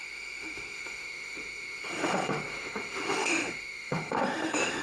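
Clinks and knocks of dishes as a mug is fetched: a quiet start, then a few separate sharp knocks and clatters from about two seconds in, the loudest one near the end.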